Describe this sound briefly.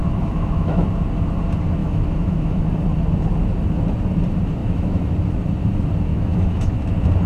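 Kintetsu 23000-series Ise-Shima Liner limited express running, heard from inside the passenger cabin: a steady rumble of wheels and running gear with a faint steady hum.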